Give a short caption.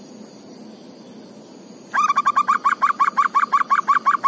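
Zebra dove (perkutut) calling.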